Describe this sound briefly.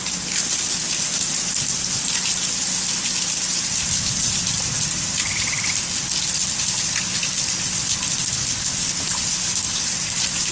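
Steady thunderstorm rain: a dense, even hiss with many sharp ticks of individual drops striking surfaces.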